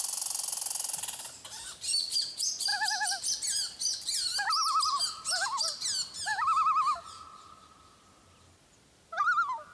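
Birds calling: several wavering, trilled calls and many quick high chirps, dying away about two thirds of the way in, with one more short call near the end. Before them, a steady rushing noise cuts off suddenly about one and a half seconds in.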